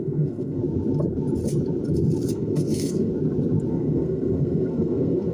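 Kitchen knife cutting through an onion held in the hand, a few crisp cuts in the first half and a quick run of cuts, about four or five a second, near the end. A steady low hum runs underneath.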